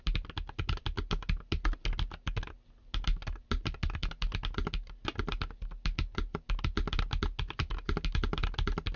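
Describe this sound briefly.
Typing on a NuPhy Air96 low-profile mechanical keyboard with Gateron x NuPhy Wisteria switches and nSA PBT keycaps.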